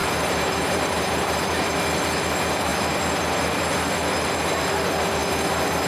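Diesel-electric locomotive R108 running steadily at standstill, an even low throb under a constant hum.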